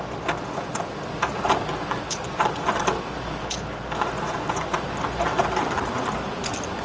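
Irregular light clicks and rustling of small parts being handled.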